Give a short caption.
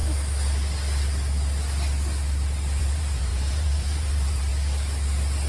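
Boat engine running with a steady low drone, heard on board, over a constant rush of water from the wake.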